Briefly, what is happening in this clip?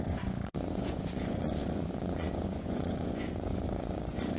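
Kitten purring steadily, very close to the microphone, a continuous fine rattling rumble.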